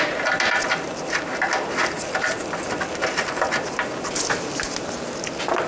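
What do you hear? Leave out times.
Scattered light clicks, taps and scrapes of hands working an underbody shield panel into place and starting its bolts by hand.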